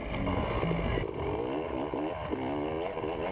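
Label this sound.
motorcycle engine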